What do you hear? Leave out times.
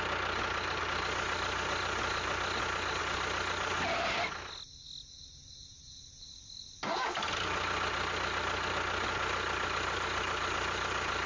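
Small electric motor of a DIY toy tractor or water-pump model running steadily.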